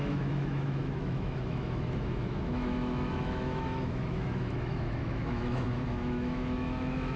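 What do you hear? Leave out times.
BMW E36 track car's engine heard from inside its stripped, caged cabin at speed.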